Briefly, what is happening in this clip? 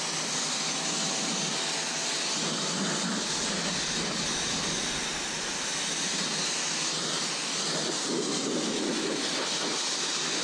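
Kranzle 1122TST pressure washer spraying a steady jet of water against the car.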